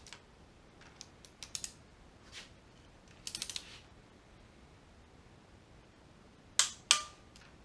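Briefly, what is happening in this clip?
Click-type torque wrench clicking off at 25 ft-lb on the smaller cylinder head bolts of an LS V8.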